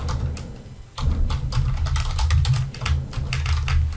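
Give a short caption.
Computer keyboard typing.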